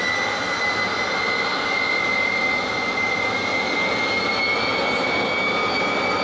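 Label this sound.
jet engine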